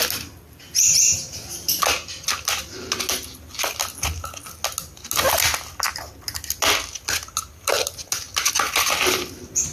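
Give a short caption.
Kakariki parakeets feeding at a plastic dish of grated carrot: irregular beak clicks, taps and scrabbling scrapes on the dish and the seed-strewn cage floor.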